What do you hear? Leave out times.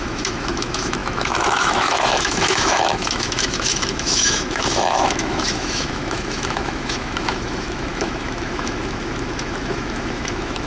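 A pot of seasoned blue crabs steaming, a steady hiss throughout.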